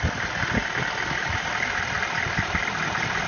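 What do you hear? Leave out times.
2000 Chevrolet 3500HD's 6.5-litre V8 diesel idling steadily.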